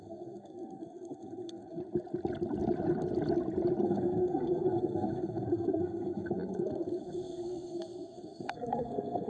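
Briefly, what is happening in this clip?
Scuba diver breathing through a regulator underwater.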